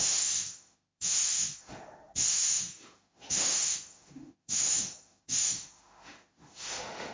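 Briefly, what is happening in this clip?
Graco airless spray gun spraying paint in short triggered passes.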